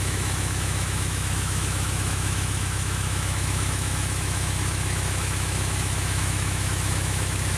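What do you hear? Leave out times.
A Piper Tomahawk's four-cylinder Lycoming engine and propeller running steadily at low taxi power as the light plane taxies close past. The loud drone holds one even pitch throughout.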